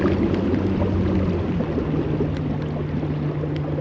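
Native Titan X 12.5 fishing kayak under way at about 4.6–4.7 mph: water rushing along the hull, with a steady low hum from its drive that drops slightly in pitch a little under two seconds in.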